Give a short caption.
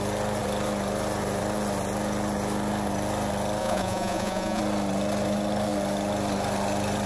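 Walk-behind rotary lawn mower's small gas engine running at a steady, constant speed while cutting grass: a loud, even engine drone.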